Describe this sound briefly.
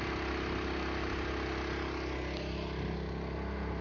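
Longtail boat motor running steadily at a constant speed, the boat underway.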